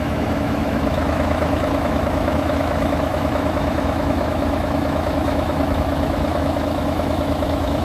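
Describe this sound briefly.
2005 Mercedes-Benz Actros truck's diesel engine idling steadily with a constant hum, while it drives the hydraulics of its loader crane.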